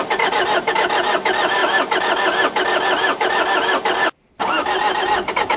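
Pickup truck's engine turning over on its starter, boosted by a portable jump starter, cranking without catching in two tries separated by a short break. The jump starter is probably drained and the truck's battery looks badly worn out.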